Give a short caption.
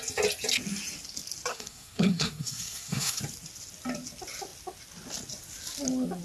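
Domestic chickens clucking quietly while feeding.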